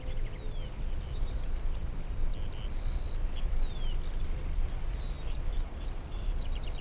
Nationale Park Hoge Veluwe, Netherlands - Hei
Soundfield mic (blumlein decode) Birds, wind, military aeroplane